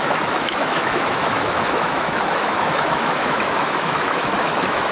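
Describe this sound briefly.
Mountain stream water rushing steadily over rocks.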